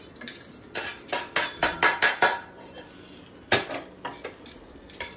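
Metal kitchen utensils and pots being handled, clinking and clattering: a quick run of clinks about half a second in, then a louder clank about three and a half seconds in and a few lighter knocks.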